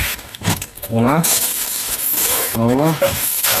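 Stiff cardboard sheets being lifted and slid off a stack one after another, a dry scraping hiss lasting about two seconds, after a short knock at the start.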